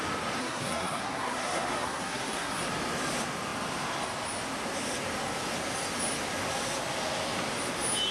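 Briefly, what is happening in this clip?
Steam-hauled train running slowly into a station platform: a steady rolling rumble.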